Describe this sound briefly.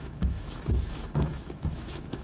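Hands rounding a ball of bagel dough on a countertop.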